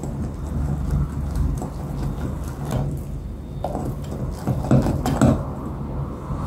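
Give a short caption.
Small wire whisk stirring thick batter in a glass bowl: faint, irregular clicks and taps of metal against glass.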